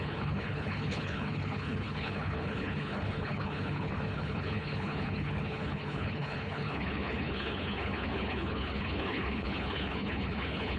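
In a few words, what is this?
diesel engine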